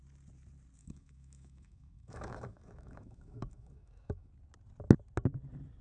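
Dry brush rustling, then a series of sharp knocks and clicks close to the microphone as the crashed GoPro Karma drone is handled and lifted out of the twigs.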